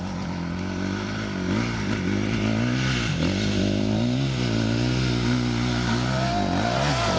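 Dirt bike engine revving up and down as the rider works the throttle climbing a rocky hill, growing louder as it approaches, with a quick hard rev near the end.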